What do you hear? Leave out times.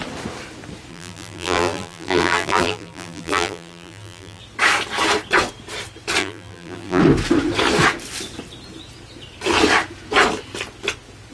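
Hand-milking a Saanen goat: milk squirting into the pail in short hissing spurts, one per squeeze, coming in runs of a few strokes with brief pauses between.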